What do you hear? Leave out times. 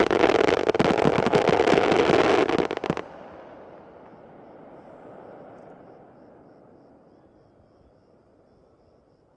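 Fireworks display.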